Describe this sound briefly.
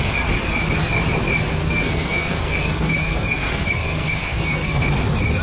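Truck-mounted telescopic crane's hydraulic system running as the boom is worked, with a steady high-pitched whine that wobbles quickly over a low engine hum. The hum drops away late on while a hiss rises.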